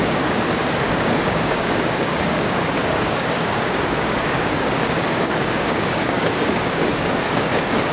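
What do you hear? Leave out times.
Heavy rain falling steadily: a dense, even hiss of drops.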